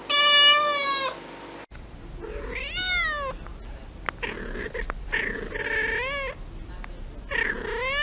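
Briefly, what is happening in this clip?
Cats meowing: a young black-and-white cat gives two long, loud meows.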